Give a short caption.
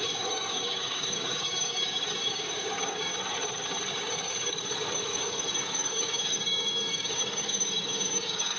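Indian Army light helicopter hovering low and descending over a grass field: a loud, steady turbine whine over dense rotor noise, with no letup.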